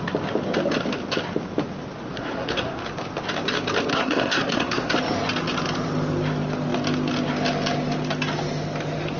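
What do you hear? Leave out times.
Handheld battery static grass applicator shaken over a terrain board: quick rattling clicks from its sieve cup.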